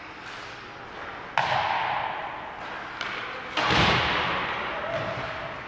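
Rink boards struck during ice hockey play: two loud bangs about two seconds apart, each echoing through the arena, with lighter clicks between them.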